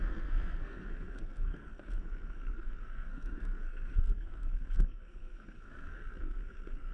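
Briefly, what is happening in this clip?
Wind rushing over a mountain biker's camera microphone during a fast singletrack descent, a steady rumble with frequent short knocks and rattles from the bike going over bumps on the dirt trail.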